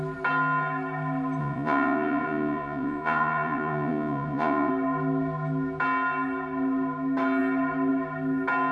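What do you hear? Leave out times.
Church bells of the Duomo di San Giorgio tolling a death knell.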